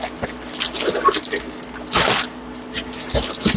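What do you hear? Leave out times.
Crinkling and rustling of packaging being handled: padded mailers and a cardboard box.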